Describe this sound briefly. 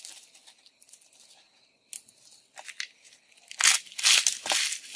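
Dried, starch-dusted soap curls and chips crushed and crumbled by hand: dry crackling crunches that come in several loud bursts, with quieter rustling and crumbling between them.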